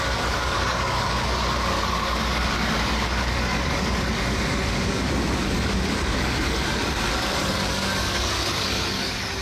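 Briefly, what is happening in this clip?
O scale model trains running on the layout.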